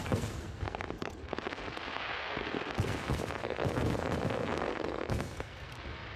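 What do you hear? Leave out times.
Fireworks display: aerial shells and ground-fired comets going off in rapid, overlapping volleys of bangs and crackle.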